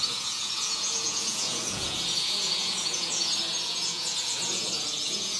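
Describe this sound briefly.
Caged European greenfinches singing: a steady stream of fast, high trills and twitters.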